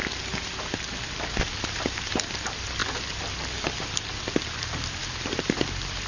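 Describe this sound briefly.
Steady rain falling: an even hiss dotted with many single drop hits.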